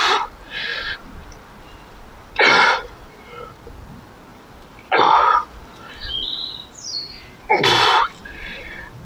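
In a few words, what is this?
breathing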